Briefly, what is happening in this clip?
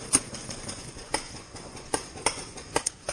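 Paintball markers firing.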